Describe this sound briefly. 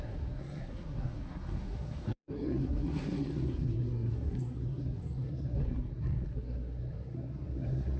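Steady low rumble of a car's engine and tyres, heard from inside the cabin while driving, with voices in the background.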